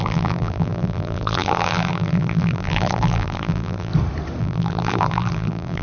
Xiyu Township, Penghu County - In the fishing port
In the fishing port, Windy
Zoom H6 + Rode NT4